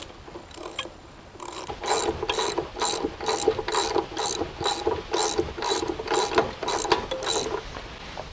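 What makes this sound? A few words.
ratchet wrench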